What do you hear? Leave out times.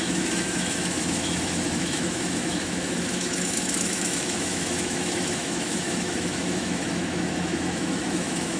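Kubota DC93 rice combine harvester running steadily as it cuts and threshes rice, a constant even engine-and-machinery hum with no change in pace.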